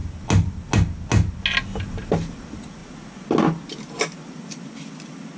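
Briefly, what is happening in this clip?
A small hammer tapping on metal chainsaw engine parts.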